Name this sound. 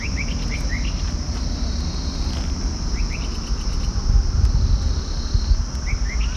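jeep and bird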